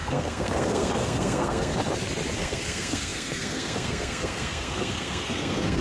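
Strong wind gusting across the microphone in a tropical rainstorm, over the hiss of heavy rain and the wash of surf.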